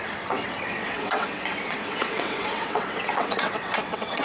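Scattered light clicks and taps of a pencil, tape measure and steel rule handled against an aluminium security-door profile while the cut line is marked, ending in a short rustle.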